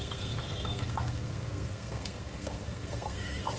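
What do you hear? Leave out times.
Wooden dal masher churning cooked dal in an aluminium pressure cooker: wet squelching and sloshing with many small scattered clicks, over a steady low hum.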